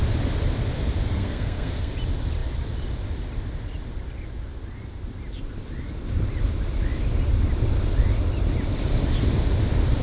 Morning on the coast, Sound of the waves, Bird call
Binaural recordings, Sony PCM D100+ Soundman OKM II